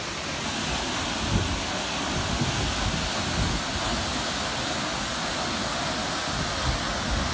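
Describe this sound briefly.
Steady rushing of falling water from the Salto del Buey, an 80-metre waterfall on the Buey river.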